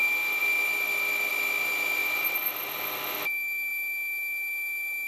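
Metal lathe running while a boring bar cuts inside a steel part: a faint, steady high-pitched whine over a soft cutting hiss. The hiss drops away about three and a half seconds in.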